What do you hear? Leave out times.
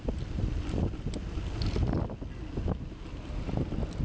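Wind buffeting the microphone of a camera riding along on a moving bicycle, with a steady low rumble and many small knocks and rattles as it rolls over the concrete path.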